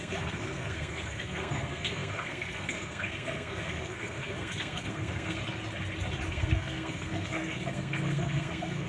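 Steady rushing background noise, like water running, with a faint low hum that comes in about halfway through.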